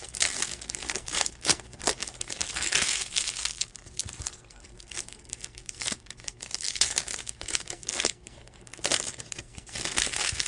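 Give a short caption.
Foil trading-card pack wrappers being torn open and crinkled by hand, an irregular rustling and crackling that comes and goes again and again.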